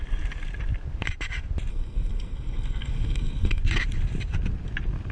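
Mountain bike rolling over a rocky dirt trail: a steady crunch of tyres on loose gravel, with sharp knocks and rattles of the bike over bumps about one and a half seconds in and twice around three and a half seconds in.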